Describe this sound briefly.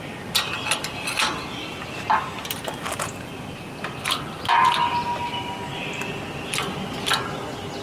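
Sharp metallic pops and pings, about eight spread irregularly.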